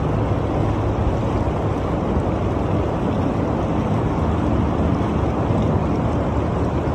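Steady rushing of a fast river current running over a shallow, rocky riffle.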